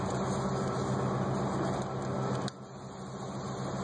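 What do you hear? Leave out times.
Steady low mechanical hum with a constant hiss.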